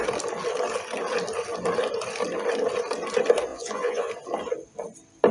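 A ladle stirring hot milk atole in a stainless steel pot, the liquid swishing with small scrapes and clicks against the pot, over a steady hum; the stirring dies away about four and a half seconds in.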